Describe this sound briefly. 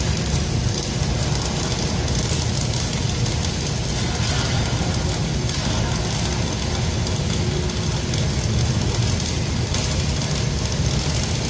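Electric arc welding on steel.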